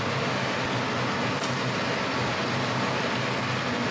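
Steady room tone: an even low hiss with a faint hum, broken only by one small click about one and a half seconds in.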